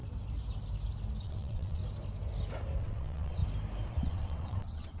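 Outdoor ambience: a steady low wind rumble on the microphone, with faint high bird chirps.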